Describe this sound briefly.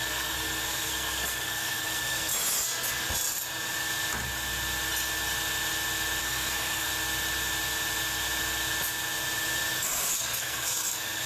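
A workshop machine running with a steady whine.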